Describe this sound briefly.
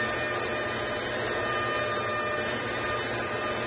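Two CNC routers, a Shapeoko among them, cutting wood at the same time: their router spindles whine together in a steady chord of high tones over a constant rush of motor and cutting noise.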